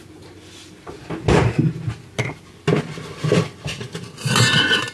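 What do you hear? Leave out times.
A few knocks and clatters of a plastic gallon milk jug being handled on a counter.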